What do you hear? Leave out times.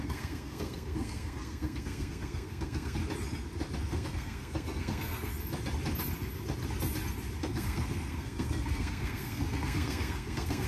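Freight train hauled by electric locomotives approaching with a long, steady horn blast.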